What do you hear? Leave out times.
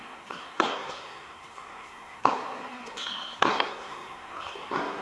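Tennis rally on an indoor court.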